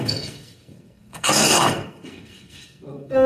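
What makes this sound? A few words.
hand tools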